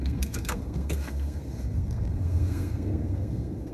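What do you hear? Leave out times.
A vehicle driving over snow-covered lake ice, heard from inside the cab.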